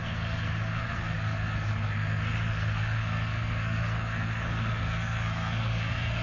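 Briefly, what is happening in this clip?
A motor running steadily with a low hum, under a thin, constant high-pitched hiss.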